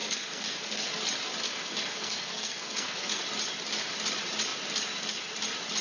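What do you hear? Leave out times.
Nanjiang HD-200 roll-fed square-bottom paper bag making machine running, a steady mechanical hum with a fast, even clacking rhythm.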